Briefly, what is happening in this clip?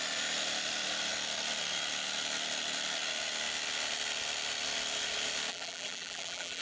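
Electric carving knife running steadily, its reciprocating blades sawing through motorcycle seat foam.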